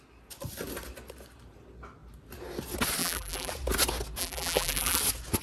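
Rustling and crinkling of plastic wrap, foam and cardboard packing as hands dig through an opened box and lift out a power adapter and its cord, with a few sharp clicks and knocks.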